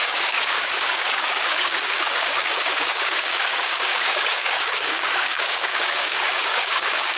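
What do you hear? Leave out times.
Shallow mountain stream running over rocks: a steady rush of water, with little low rumble.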